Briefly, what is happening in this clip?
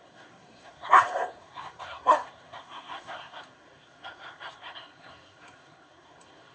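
A dog barking in bouts.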